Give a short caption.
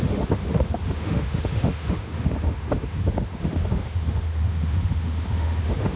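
Wind buffeting the microphone in gusts on a motor cruiser running over choppy sea, over the steady low drone of the boat's engine and water rushing past the hull.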